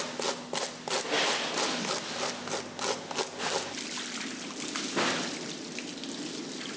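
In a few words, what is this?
fish scaler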